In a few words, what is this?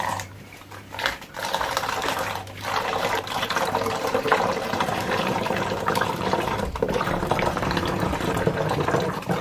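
pouring liquid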